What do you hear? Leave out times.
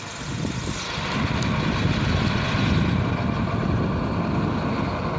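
Cummins 8.3-litre six-cylinder turbo diesel in a 1995 Ford L8000 dump truck, running.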